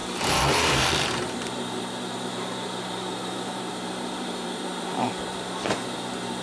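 Siruba industrial overlock machine stitching a short shoulder seam in one burst of about a second, over the steady hum of its running motor.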